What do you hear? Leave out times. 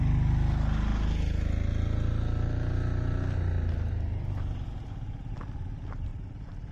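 Motorcycle engine passing close by.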